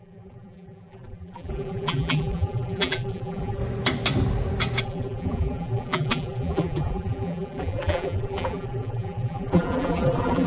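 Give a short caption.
Steady hum of a cylinder-honing machine with metal clicks and clanks as a torque plate is fitted and bolted to a Ford 351 Windsor block.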